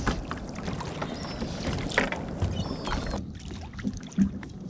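Sea water lapping against a plastic sit-on-top kayak, with scattered knocks and clicks of handling on the hull. The wash drops away suddenly about three and a half seconds in, leaving quieter knocks and a couple of low thumps.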